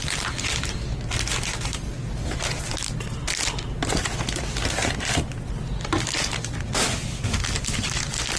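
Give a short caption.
Foil 2018 Panini Select football card packs crinkling as they are handled and the cardboard hobby box is torn open, with scattered sharp clicks and rustles.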